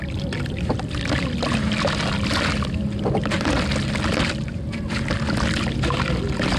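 A soaked lump of red dirt being squeezed and crumbled by hand over a basin of water: a dense run of wet crackles and crunches, with crumbs splashing and trickling into the water. It grows busier from about a second in.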